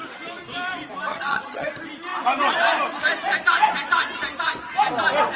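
Several voices talking and calling out at once, with no clear words, from people at a football match.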